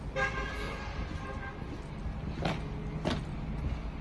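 A vehicle horn sounds once for about a second and a half over a low background rumble, followed by two sharp knocks a little over half a second apart.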